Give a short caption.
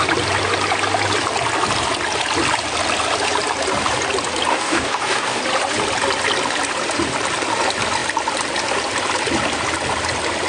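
Water gushing steadily from a bamboo pipe spout into a shallow stream, splashing over a split bamboo tube being rinsed under it.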